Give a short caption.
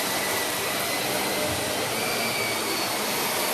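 Shark upright vacuum cleaner running steadily on carpet: a constant rushing of air with a high whine that wavers slightly in pitch as it is pushed back and forth.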